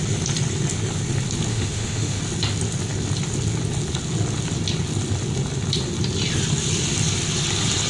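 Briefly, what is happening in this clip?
Batter-coated tempe gembus slices deep-frying in a wok of hot oil.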